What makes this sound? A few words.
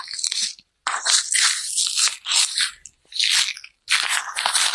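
wrapper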